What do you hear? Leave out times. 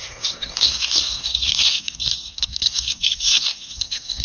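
Dry cicada nymph shell crumbled between fingers close to the microphone.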